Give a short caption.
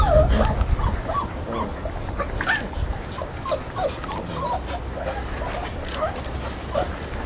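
Bearded Collie puppies whimpering and squeaking: many short, high whines that bend up and down in pitch, with scattered clicks among them.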